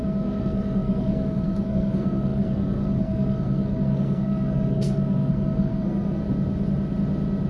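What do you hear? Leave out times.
Steady drone of an ÖBB class 5047 diesel railcar under way, heard from inside the passenger cabin: an even engine and transmission hum with a few constant tones over a low running rumble.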